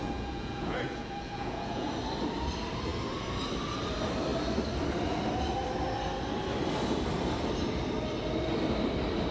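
New York City subway E train pulling away through the tunnel. Its motor whine rises in pitch twice as it accelerates, over the steady rumble of the wheels on the rails.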